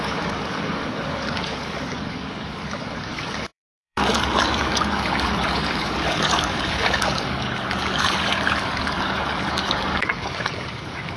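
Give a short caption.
Small lake waves lapping and gurgling against a rocky, pebbly shore: a steady watery wash with a few sharp clicks.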